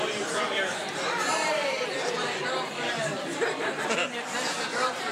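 Crowd chatter: many people talking at once in a large room, a steady babble of overlapping voices.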